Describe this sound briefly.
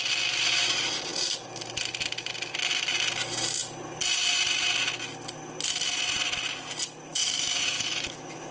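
Small benchtop bandsaw cutting thin lite plywood, the blade hissing through the wood in short, irregular bursts with quieter stretches between cuts.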